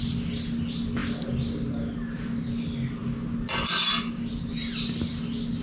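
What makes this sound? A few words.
spoon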